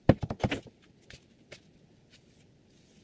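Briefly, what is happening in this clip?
Steel kitchen knife blade, held at a set angle by a clip-on guide, stroked back and forth on a water whetstone: repeated scraping strokes with short pauses.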